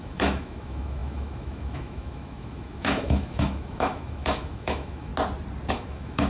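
Sharp taps, two near the start and then a steady run of about two a second from about two and a half seconds in, each with a brief ring, as a hand and a cat's paws pat at each other.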